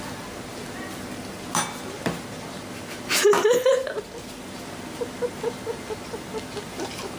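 A sharp clink of dishware about one and a half seconds in, then a brief, louder burst of voice about a second and a half later.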